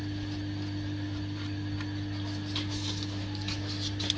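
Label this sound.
electrical hum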